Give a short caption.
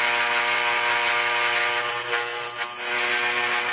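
Sieg X2.7 mini mill running.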